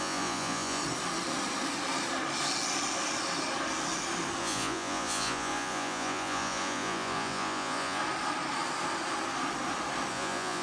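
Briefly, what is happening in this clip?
CNC round-knife fabric cutting machine running, its tool head travelling over the table and cutting cloth.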